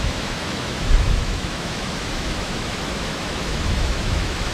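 Steady wind noise on the microphone outdoors, with low rumbling gusts about a second in and again around four seconds.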